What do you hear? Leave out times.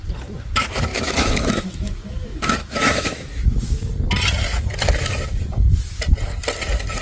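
Low rumble of wind on the microphone.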